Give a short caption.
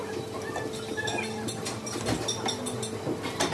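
Metal tongs clinking and scraping against a foil-lined grill pan as meat is turned, with scattered clinks of dishes and cutlery over a steady low hum.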